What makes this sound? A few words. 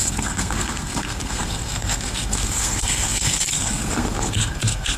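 mushroom brushing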